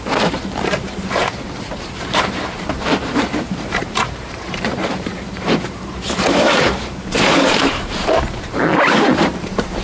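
Zipper on the airbag compartment of a Klim Atlas 26L avalanche airbag backpack being pulled shut in a series of short strokes, fainter at first, then longer and louder pulls from about halfway through.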